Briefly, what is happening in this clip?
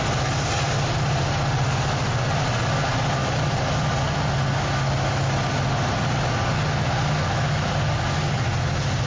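Two Union Pacific four-axle diesel locomotives running with a steady low drone as they move a string of covered hopper cars and boxcars slowly past, the freight cars rolling along the rails.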